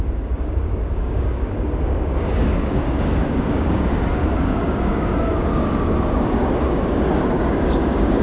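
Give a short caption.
A New York City subway 1 train of R62A cars pulling into an underground station: the rumble of wheels on the rails swells as it arrives.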